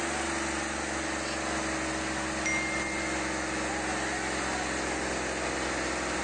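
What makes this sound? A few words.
tractor engine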